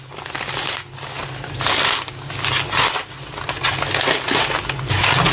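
A padded kraft mailer opened by hand: its flap pulled and torn open and the white paper wrapping inside rustling and crinkling, in several irregular bursts, the loudest about two seconds in.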